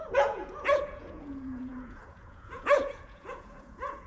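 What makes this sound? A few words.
dog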